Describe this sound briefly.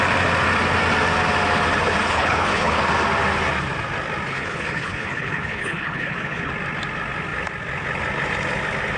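1992 Ford F450's 7.3-litre V8 diesel engine running steadily as the cab-and-chassis truck drives.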